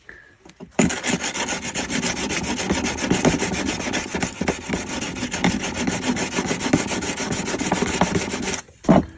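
Silicon-carbide (carborundum) sharpening stone of about 400 grit rubbed back and forth on the flat steel side of a cleaver blade, making a steady gritty scraping from about half a second in until near the end. A single sharp knock follows just before the end.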